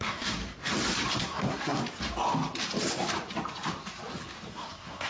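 A dog whimpering in short bursts, among a busy run of clicks and knocks.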